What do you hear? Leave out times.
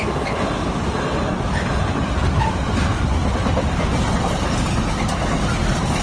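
Wheels of a Freightliner container train's wagons clattering over the rail joints as the train passes close by at a fair speed: a steady rush with regular clicks.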